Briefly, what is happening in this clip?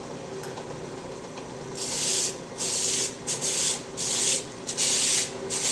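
Drill press running with a flexible sanding pad in its chuck, a steady motor hum.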